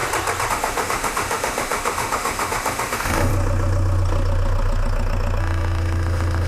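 Kia Sorento's D4CB 2.5-litre four-cylinder common-rail diesel being cranked by the starter with a rhythmic pulsing. Just under three and a half seconds in it catches, and it settles into a steady idle. A ticking is heard in it from the new hydraulic lash adjusters pumping up and setting valve clearance.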